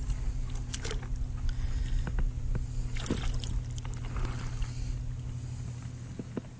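A few short splashes of water over a steady low rumble with a faint hum, the rumble easing off near the end.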